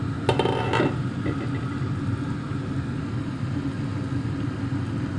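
Steady mechanical hum of a running kitchen appliance beside a pan of curry on an electric hob, with one short louder sound about half a second in.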